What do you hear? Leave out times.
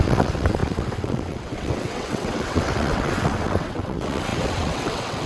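Small waves breaking and washing over rocks and pebbles at the shoreline, under wind buffeting the microphone.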